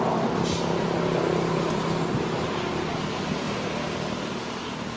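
A motor vehicle's engine running, a steady drone that fades away over a few seconds as it passes.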